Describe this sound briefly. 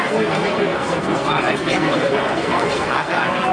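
Several people talking at once in indistinct sideline chatter.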